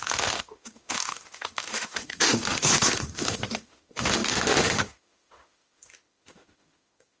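Metallized snack-chip bag crinkling and rustling as it is handled, in several loud bursts, then only a few faint clicks for the last couple of seconds.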